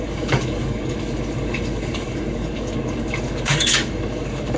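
Electric pressure canner's lid being unlocked and opened: a faint click about half a second in, then a louder sharp clack with a second knock just after it, and one more knock near the end, over a steady low hum.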